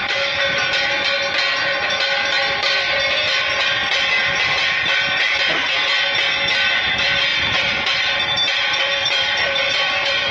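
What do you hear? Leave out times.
Aarti bells rung rapidly and without a break, a dense clanging jangle over steady ringing tones.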